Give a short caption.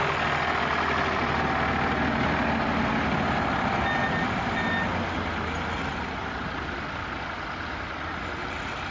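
Tractor diesel engines running steadily under load while ploughing, led by a John Deere.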